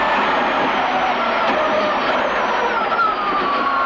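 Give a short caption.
Subaru Impreza WRC's turbocharged flat-four rally engine heard from inside the cabin.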